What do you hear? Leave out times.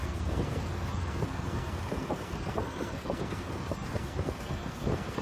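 Jeepney in motion: the engine runs steadily under road noise, with frequent short rattles of the body and wind buffeting the microphone.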